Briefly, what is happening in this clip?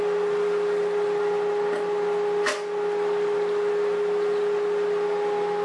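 A 1.5 HP Penn State Industries dust collector running steadily with a strong, even impeller whine and hum.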